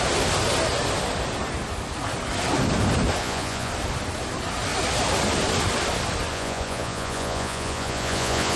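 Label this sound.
ocean waves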